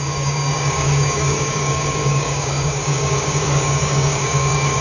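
Electric stand mixer running steadily with its flat beater, beating almond cream of butter, sugar, egg and ground almonds to lighten it and give it volume.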